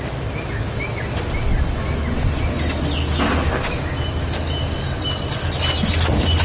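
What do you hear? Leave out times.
Farmyard ambience.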